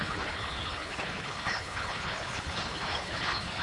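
Small birds chirping and calling over a low, steady rumble.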